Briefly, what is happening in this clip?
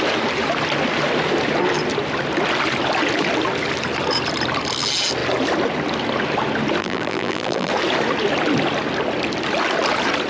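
River current rushing and splashing close by in a steady wash, with scattered short knocks and splashes.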